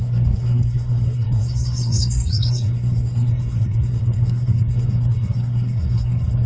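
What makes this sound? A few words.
songbird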